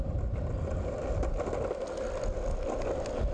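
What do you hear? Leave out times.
Skateboard wheels rolling over rough asphalt.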